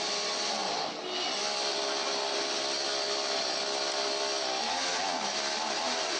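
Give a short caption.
Chainsaw running at high revs while cutting wood.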